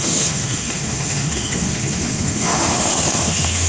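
Pancake batter ingredients being poured, with a short gush about two and a half seconds in, over a steady high hiss.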